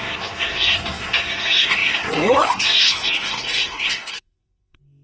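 Small birds chirping in quick, repeated short calls, with one brief rising whine about two and a half seconds in; it all cuts off suddenly about four seconds in.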